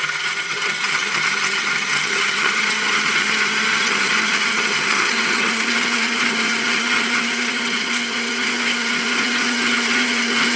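Electric countertop blender switched on and running steadily at speed, blending ice cubes with liquid until smooth.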